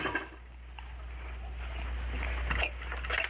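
Light handling noises at a table: a glass of milk being drunk down and set back, and a wooden box being set on the counter and unlatched, with a sharp click about two and a half seconds in, over a steady low hum.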